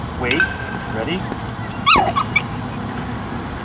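A Yorkshire terrier giving one sharp, high-pitched yelp about two seconds in, followed by a couple of fainter yips.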